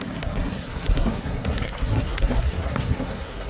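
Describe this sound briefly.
Heavy tropical-storm rain pelting a wet, flooded road, with gusty wind rumbling on the microphone.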